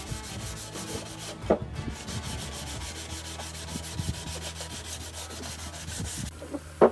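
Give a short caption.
Hand wet-sanding of Harley-Davidson motorcycle fenders with an abrasive pad: a steady scratchy rubbing of strokes over the painted metal.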